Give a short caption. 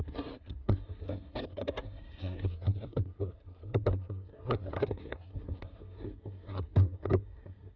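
Laser sailing dinghy's hull slapping and splashing through choppy waves at speed, with irregular sharp knocks and bangs on the hull and a steady low wind rumble on the microphone.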